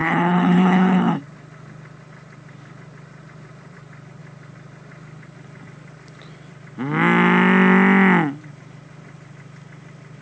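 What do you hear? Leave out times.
A person mooing loudly to call cattle.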